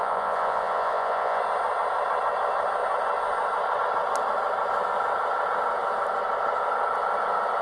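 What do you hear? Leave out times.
Gauge 1 model goods train running along the track: a steady, fast clatter of metal wheels on the rails, with the rattle of the wagons.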